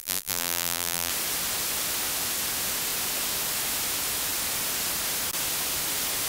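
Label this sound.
static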